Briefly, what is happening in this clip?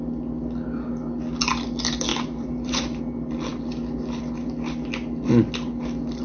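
Doritos nacho chips crunched while being chewed close to the microphone.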